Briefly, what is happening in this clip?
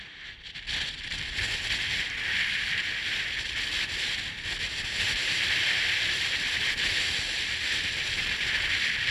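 Strong gusting wind of about 46 mph buffeting the microphone, a loud steady hiss over a low rumble.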